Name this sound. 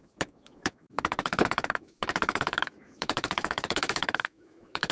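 chisel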